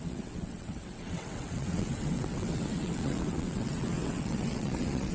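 Sea waves breaking and washing over shore rocks, mixed with heavy wind rumble on the microphone; the surf grows louder about one and a half seconds in.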